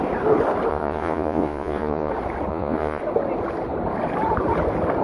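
Shallow surf washing and water sloshing around a wader's legs, with wind buffeting the microphone.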